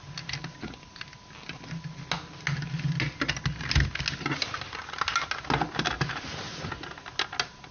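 Plastic smoke alarm being handled and twisted onto its mounting base: a run of irregular light plastic clicks and taps, busiest around the middle.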